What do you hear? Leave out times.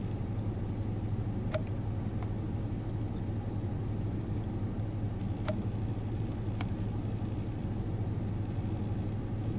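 Vehicle engine idling steadily, a low even hum, with a few sharp single clicks scattered through.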